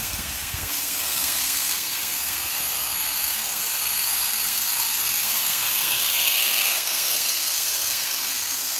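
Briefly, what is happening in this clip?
Postwar Lionel O scale steam locomotive and freight cars running on three-rail track, with a steady whirring rumble of the motor and wheels.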